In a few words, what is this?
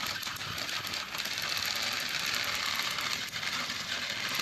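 toy train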